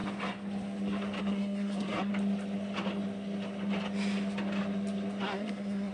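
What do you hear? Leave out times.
Indesit IWD71451 front-loading washing machine running early in a Cottons 60 cycle.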